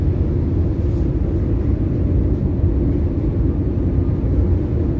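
Steady low rumble and hum of a large ship's machinery, heard from inside the wheelhouse.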